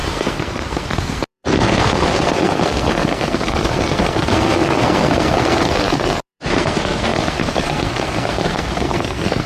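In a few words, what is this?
rain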